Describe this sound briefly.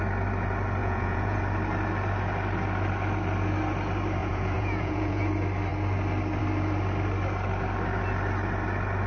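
Small motorboat's engine running steadily at an even speed, a constant low hum with no change in pitch.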